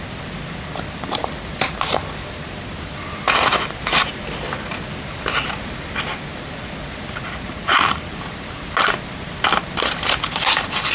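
Tiny paper bag being unfolded and opened by hand: a scattered series of short paper crinkles and crackles, coming thicker and louder in the second half.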